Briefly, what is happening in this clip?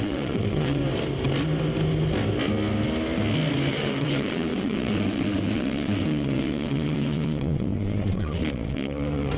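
Motocross dirt bike engines at full throttle, the pitch climbing and dropping with the throttle and gear changes.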